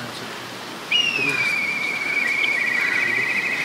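A bird's long whistled call, faint and distant, starting about a second in. It drops slightly in pitch, then holds one steady note that turns faintly trilled near the end.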